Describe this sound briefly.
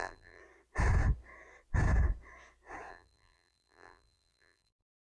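A woman breathing hard close to a clip-on microphone, catching her breath after a set of sumo squats.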